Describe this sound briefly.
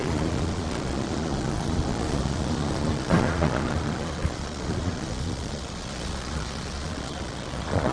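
Steady rain with rolling thunder and a few sharp cracks.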